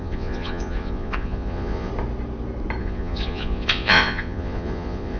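Ice water being measured by the tablespoon from a glass into a bowl of beaten egg: quiet light clinks and dribbles, with a sharper clink and a short splash about three and a half seconds in and a smaller one near the end.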